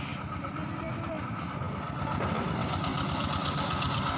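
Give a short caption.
Engine of a small farm truck running steadily, heard from on board, with a rapid low pulsing.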